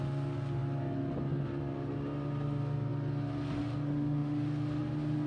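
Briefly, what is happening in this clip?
Speedboat motor running steadily at speed with a constant low hum, over the rush of water and spray along the hull.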